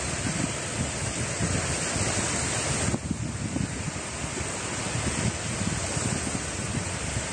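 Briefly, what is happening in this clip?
Small sea waves washing steadily onto a pebble beach, with wind buffeting the microphone.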